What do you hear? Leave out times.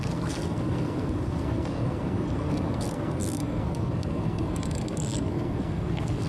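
Hooked grass carp splashing and stirring the water at the surface as it is drawn in on the line, over a steady background hiss.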